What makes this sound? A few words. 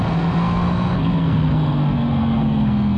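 race car engine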